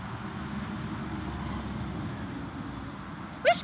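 Steady outdoor background rumble and hiss. Near the end come two short, high-pitched calls that rise and fall in pitch.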